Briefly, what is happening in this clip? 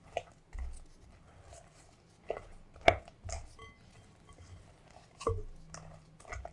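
Silicone spatula folding a thick cream cheese filling with crushed Oreo pieces in a glass bowl.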